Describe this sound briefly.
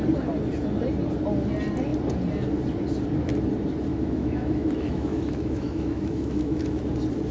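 Interior of a British Rail Class 150 Sprinter diesel multiple unit running at speed: steady drone of its underfloor diesel engine with wheel and rail rumble, and a few faint clicks.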